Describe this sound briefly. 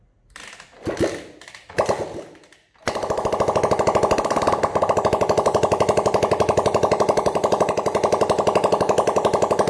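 A freshly reassembled Honda CG 125 single-cylinder four-stroke engine being test-run.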